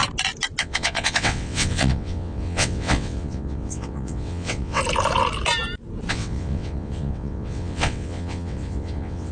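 Water poured from a small plastic bottle in a short stream about five seconds in, ending in a gurgle. Before it comes a quick run of clicks and taps, and a single sharp tap near the end.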